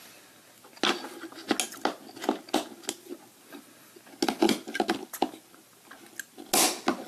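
Clicks and knocks of hands handling the batteries and plastic battery pack of battery-powered copper lights while the batteries are swapped around, in three bursts, the loudest knock about six and a half seconds in.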